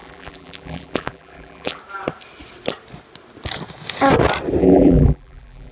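Handling noise from a handheld phone with fingers over its lens and microphone: a few sharp clicks, then a louder rubbing and scraping about four and a half seconds in.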